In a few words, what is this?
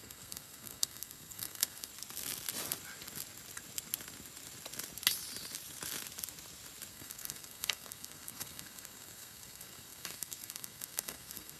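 campfire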